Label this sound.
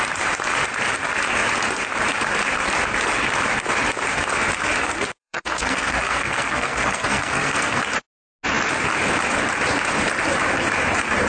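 applause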